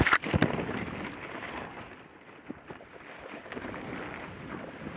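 Wind buffeting the microphone over the rushing noise of a dog team and its rig moving down the trail, with a few sharp knocks near the start.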